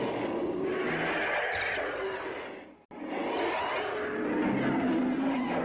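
Rodan's kaiju screech used as dialogue: two long, harsh, rasping calls, split by a brief break about three seconds in.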